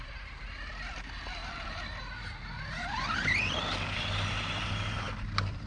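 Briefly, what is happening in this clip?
Brushless electric motor of a Redcat Camo TT Pro RC trophy truck, run on a 3S LiPo, whining as the truck accelerates and backs off over and over.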